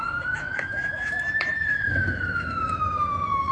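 Emergency vehicle siren wailing: one slow rise and fall in pitch, with the next rise starting near the end. A few sharp cracks from the burning tractor are heard over it.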